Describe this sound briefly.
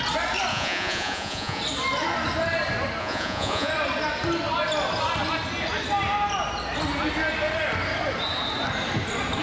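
Live court sound of a basketball game in a large gym: basketballs bouncing on the floor amid indistinct shouting and chatter from players and spectators.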